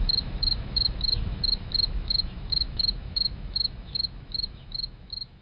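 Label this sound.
cricket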